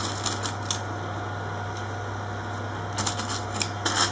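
Cotton fabric rustling and crinkling in the hands with small clicks as a folded dart is pinned, in short clusters in the first second and again near the end, over a steady low hum.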